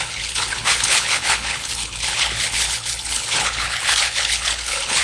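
Water snails (ghonghi) scrubbed by hand in a metal pot to clean them: a dense, continuous clatter and grinding of shells against each other and the pot.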